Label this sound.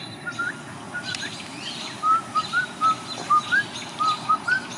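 bird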